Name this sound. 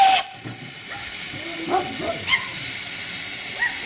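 steam whistle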